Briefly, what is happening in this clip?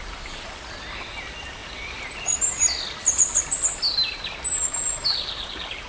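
Mountain bike ridden hard down a dirt trail: tyres skidding and crunching through loose soil in repeated surges.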